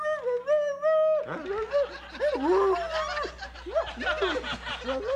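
Person in a dog costume voicing a dog: a long, wavering, whining note, then a run of chuckling, mumbling dog-like noises.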